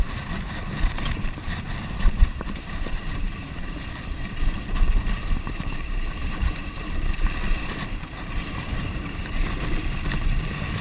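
Mountain bike rolling fast down a dirt singletrack: a steady, uneven rumble of tyres and frame over the trail mixed with wind on the microphone, with a few sharp knocks from bumps.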